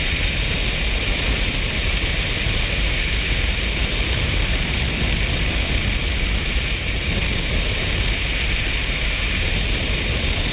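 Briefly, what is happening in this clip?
Steady wind rush on a helmet-mounted GoPro microphone from a Kawasaki Versys 650 motorcycle riding at road speed, a deep rumbling hiss with no break or change, drowning out the engine.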